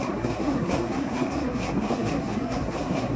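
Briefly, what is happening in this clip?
Steady machine hum with a rushing noise, even throughout, with no distinct knocks or sprays standing out.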